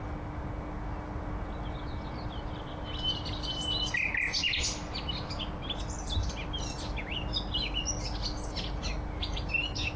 Czerwone Maki, Kraków, Poland - massive and microscopic sense-meaning: nightingale
Day 1 of the autoethnographic, collaborative writing project.